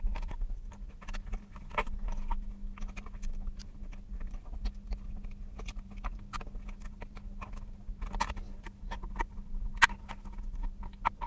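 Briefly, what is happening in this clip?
Hands handling a clear plastic (acrylic) enclosure and its wired amplifier boards, with scattered small clicks, taps and scrapes as the parts are fitted together.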